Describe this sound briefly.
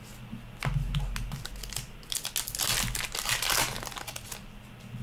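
An Upper Deck hockey card pack being torn open by hand.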